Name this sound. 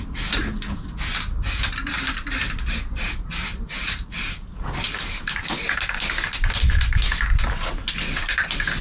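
spray can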